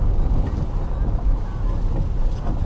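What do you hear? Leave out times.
Dacia Logan driving slowly down a rough dirt mountain road: a steady low rumble of engine and tyres on the rutted surface, with a few knocks and thuds as the car goes over bumps.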